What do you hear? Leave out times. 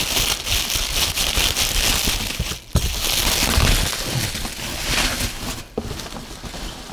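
Plastic bubble wrap crinkling and rustling as it is pulled open by hand.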